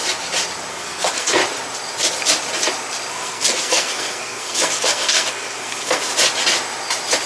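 Knife chopping raw bacon on a cutting board: faint, irregular taps of the blade striking the board, about two a second.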